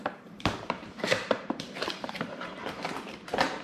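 Cardboard toy box being opened by hand: a run of short clicks, scrapes and rustles from the box flaps and packaging.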